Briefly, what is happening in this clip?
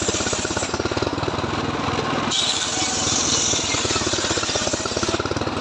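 Homemade engine-driven circular sawmill ripping mahogany slabs.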